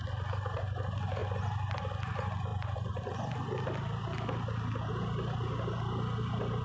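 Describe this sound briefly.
Two-wheeler engine running steadily at low, even revs as the bike rolls slowly down a steep road.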